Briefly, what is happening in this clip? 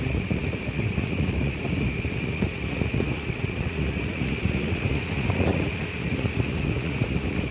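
Wind rushing and buffeting over the microphone of a vehicle moving fast along a bridge, over the rumble of road and engine noise and a steady high whine.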